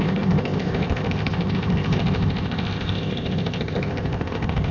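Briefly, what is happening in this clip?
Small outboard motor running steadily at trolling speed, a constant low hum.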